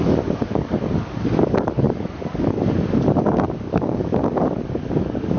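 Wind buffeting the microphone aboard a moving boat: a loud, uneven rush that swells and dips.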